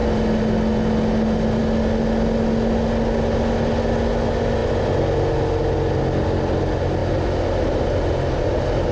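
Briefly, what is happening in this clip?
Motorcycle engine running on the move over a steady low rumble, its pitch shifting several times as the revs change.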